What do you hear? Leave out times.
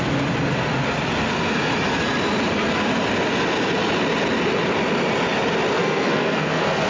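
Long intermodal freight train of container flat wagons rolling past: a steady, loud rumble and rattle of wagon wheels on the rails.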